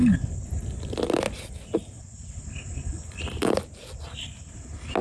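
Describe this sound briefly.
Close-up eating noises of someone eating home-made laping.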